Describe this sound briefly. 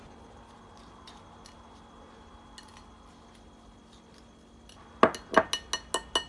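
A small plastic spoon stirring dry ground sesame and sugar in a ceramic bowl.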